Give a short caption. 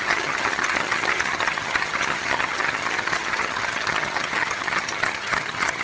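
A large audience applauding.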